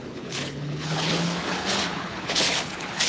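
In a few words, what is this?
footsteps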